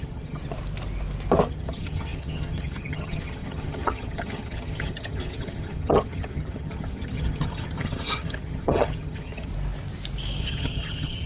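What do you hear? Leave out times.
Hands working a wet masala marinade into chicken pieces.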